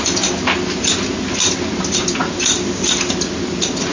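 Grooming scissors snipping a dog's bangs over the eyes: a string of short, crisp snips, one every half second or so at an irregular pace.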